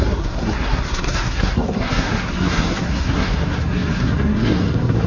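Wind rushing over an action camera's microphone as a mountain bike rides down a dirt trail, with low tyre rumble and the clatter of the bike over the ground.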